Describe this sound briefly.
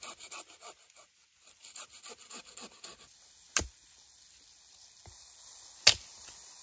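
A knife whittling a wooden stick.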